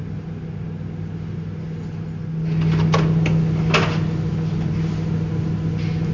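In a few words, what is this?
hum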